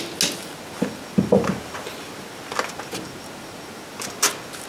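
A few sharp clicks and light knocks from hands handling an EDM generator's bare aluminium case and its panel connectors. Two loud clicks come close together right at the start, then fainter ones spread out across the rest.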